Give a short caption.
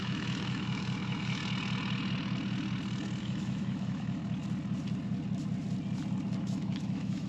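Pickup truck engine running steadily at low speed with a low drone.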